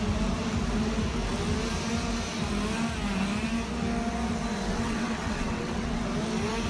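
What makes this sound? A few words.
chainsaw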